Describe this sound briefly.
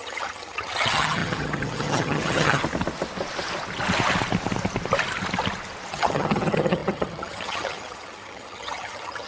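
Wind and sea waves washing around a boat, swelling and easing in level.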